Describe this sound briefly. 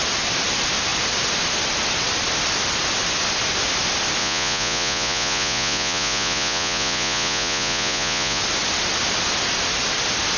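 Loud, steady static hiss, even and unchanging throughout and strongest in the high end. No voice can be heard through it, though the man on screen is talking.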